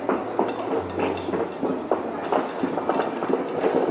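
Clatter of movement across a hard tiled floor: a rapid, irregular run of clicks and knocks over a steady low hum.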